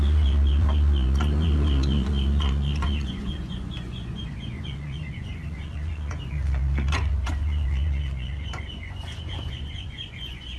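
A bird chirping steadily in quick high chirps, about four or five a second, over a low rumble that swells twice, with scattered light clicks of parts being handled.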